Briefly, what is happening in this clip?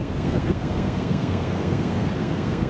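Wind blowing on the camera's microphone.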